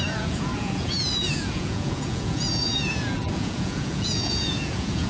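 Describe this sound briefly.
A cat meowing repeatedly.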